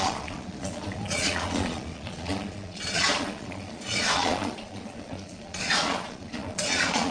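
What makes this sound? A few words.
spatula in pan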